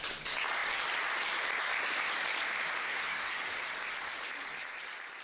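Audience applauding at the close of a talk: steady clapping that swells in about half a second in and starts to fade near the end.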